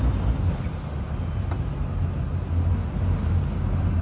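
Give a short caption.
Sportfishing boat's engine running with a steady low rumble, mixed with wind buffeting the microphone and the wash of sea water.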